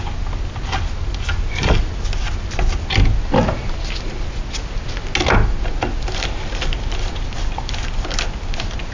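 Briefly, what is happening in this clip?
Irregular small clicks, taps and scrapes of metal and wood as a Lakefield 64B .22 semi-automatic rifle is handled during reassembly and a screwdriver is brought to its stock screw.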